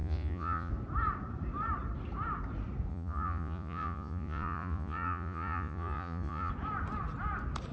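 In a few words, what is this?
crow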